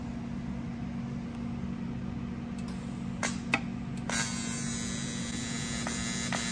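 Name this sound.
TIG welder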